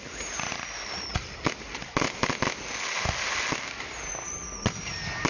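Fireworks display: aerial shells bursting in a string of sharp bangs, with two falling whistles and a stretch of dense crackling in the middle.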